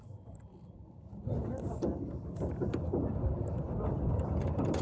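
A tram pulling away about one and a half seconds in: a low rumble of the motors and wheels on the rails rises, with scattered knocks and clicks from the running gear and track.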